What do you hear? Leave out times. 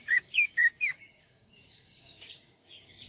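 Greater green leafbird (cucak ijo) singing: runs of loud, quick downward-swept whistles, five or six at a time, alternating with rapid high chattering.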